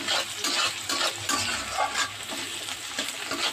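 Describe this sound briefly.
Chopped onions sizzling in hot oil in a metal kadai while a flat metal spatula stirs them, scraping and clicking irregularly against the pan. The onions are being sautéed with salt and sugar until soft and lightly golden.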